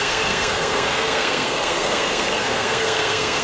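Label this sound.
freight train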